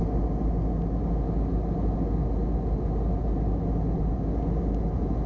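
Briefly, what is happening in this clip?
Steady cabin noise of an airliner in cruise flight: a constant deep rumble of engine and airflow, strongest in the bass with little high-pitched content.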